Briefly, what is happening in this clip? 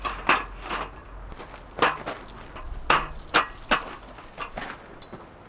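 Metal frame and legs of a folding luggage table being unfolded and set up.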